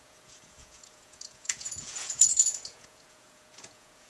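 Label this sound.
dog harness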